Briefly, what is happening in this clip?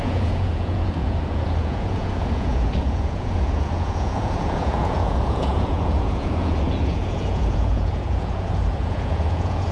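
City driving sound picked up by a camera mounted on the outside of a moving car: a steady low rumble of road and engine noise with the traffic of the street around it.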